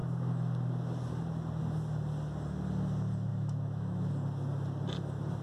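A motor running steadily with a low, even hum, with two faint short high-pitched sounds about three and a half and four and a half seconds in.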